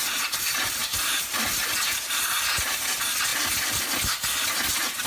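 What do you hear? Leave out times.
Compressed air hissing as it blows the leftover test fluid out of a Rochester 2G two-barrel carburetor after its accelerator-pump test.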